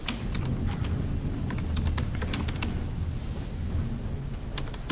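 Typing on a computer keyboard: an irregular run of quick key clicks.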